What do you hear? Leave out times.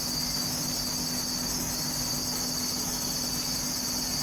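A high, steady insect trill, broken by short gaps, over a low steady hum.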